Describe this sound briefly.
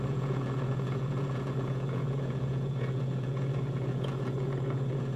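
Benchtop drill press motor running at a steady hum while an eighth-inch bit is fed down into a paddle shaft to drill a rivet hole.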